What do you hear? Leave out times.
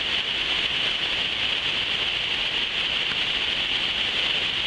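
Water pouring over a concrete weir and rushing through rocky rapids below: a loud, steady hissing rush.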